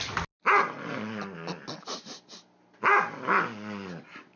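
Dog growling and grumbling in play, in long drawn-out growls that slide up and down in pitch, coming in bouts with short pauses.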